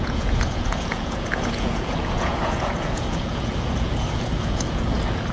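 A cat licking a Churu lickable treat from its pouch right at the microphone, small irregular wet clicks of the tongue, over a steady low rumble.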